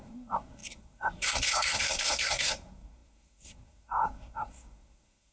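Phone keypad tones as a number is dialled: short two-note beeps, one per key press, with a quick run of clicking about one and a half seconds in. Faint.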